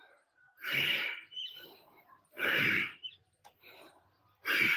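Three sharp, forceful exhalations about two seconds apart, one with each swing of a heavy wooden mace (gada).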